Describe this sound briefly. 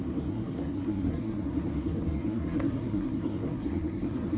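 MAZ 205 city bus under way, heard from inside the passenger cabin: a steady engine and drivetrain drone with a low hum and a brief rising whine now and then.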